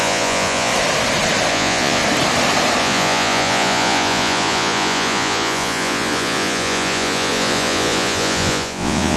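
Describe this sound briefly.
Surf breaking on a sandy beach: a steady wash of waves that swells and eases.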